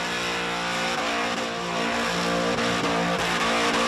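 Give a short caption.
Supercharged VX Commodore's engine held at high revs through a burnout, rear tyres spinning and squealing.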